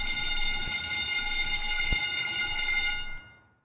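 An electric school bell ringing continuously, then stopping about three and a half seconds in with a short fade.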